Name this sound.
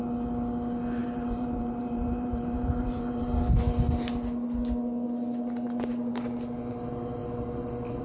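box fan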